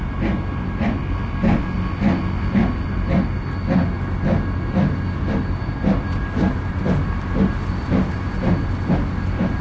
TRNSteam Polson 2 Steam Train Leaving Station TK SASSMKH8020
The Polson #2 steam engine built in 1912 pulls out of the station pulling some passenger cars behind it. The whistle is quite loud and it blows a few times as it crosses a couple of roads as it moves into the distance. Crossing bells and urban traffic can be heard as well as people watching the train.
Microphones: Sennheiser MKH 8020 in SASS
Recorder: Zaxcom Maxx